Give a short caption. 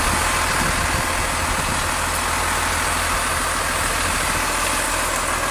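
New Holland TS115A tractor's diesel engine running steadily at low revs.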